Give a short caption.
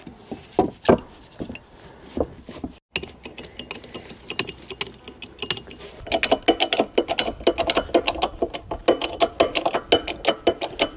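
Hydraulic 12-ton bottle jack being pumped by hand.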